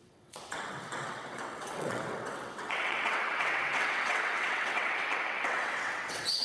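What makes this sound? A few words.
table tennis ball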